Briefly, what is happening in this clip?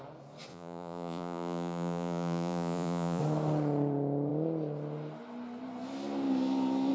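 Rally cars at full throttle on a snowy stage, engines revving hard with pitch climbing and dropping through gear changes as they accelerate away and pass, with a rush of hiss on the close passes.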